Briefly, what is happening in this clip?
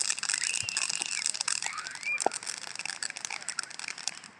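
Crackling firework fountain throwing sparks.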